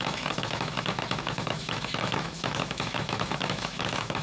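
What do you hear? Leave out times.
Dense, continuous crackle of rapid clicks and taps, a live-processed sound-art texture built from recordings of a house.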